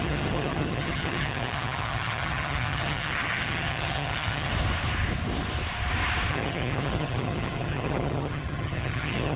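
Boeing 747-8's four GEnx turbofan engines running as the jumbo jet rolls along the runway: a steady low rumble with a rushing jet hiss, loudest about three and a half to four and a half seconds in and easing slightly as it moves away.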